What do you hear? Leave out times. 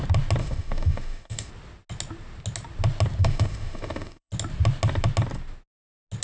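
Quick runs of clicks and taps from a computer mouse and keyboard being worked at a desk, broken by short stretches of dead silence.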